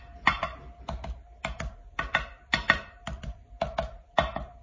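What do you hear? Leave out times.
Plastic chocolate-bar wrapper being handled and torn open.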